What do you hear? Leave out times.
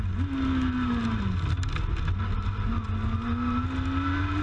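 Kawasaki ZX-12R inline-four engine of a racing sidecar, revving hard up and down through the gears at speed, its pitch dropping sharply at each upshift.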